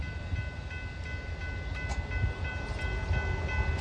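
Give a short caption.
Railroad grade-crossing bell ringing in a fast, even series of dings, over the low rumble of an Amtrak Superliner passenger train pulling away.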